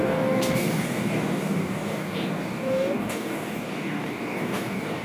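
Automatic car wash tunnel running: a steady wash of water spray and machinery noise, with a few sharp clicks.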